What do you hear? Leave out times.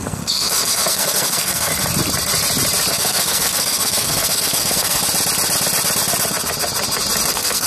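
Stuart Victoria single-cylinder model steam engine running fast on live steam.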